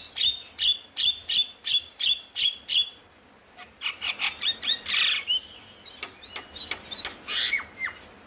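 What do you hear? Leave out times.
Javan myna calling in fast runs of short, sharp repeated notes, some of them sliding downward, broken by brief pauses.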